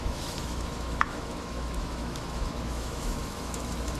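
Butter-marinated bonnethead shark fillets sizzling steadily on a hot copper grill mat over a gas grill, with one brief click about a second in.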